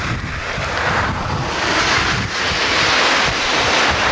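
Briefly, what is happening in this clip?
Wind buffeting a camcorder microphone.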